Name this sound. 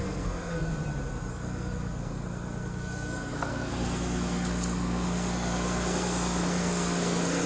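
car engine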